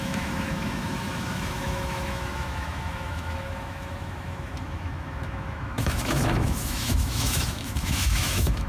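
A steady low rumble with a faint hum. From about two-thirds in, a dumpster's plastic lid is lifted and the cardboard inside shifts, with scraping and rustling and one sharp knock near the end.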